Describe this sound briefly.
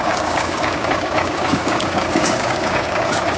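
GAZ-66 truck's V8 petrol engine running steadily as the truck crawls over a pile of logs, with a few sharp knocks and cracks from the wheels and chassis on the wood.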